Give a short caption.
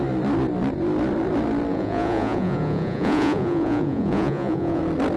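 Motocross dirt bike engine revving up and falling off again and again, as the rider races around the track. Heard loud through a helmet camera, with several brief rushes of noise.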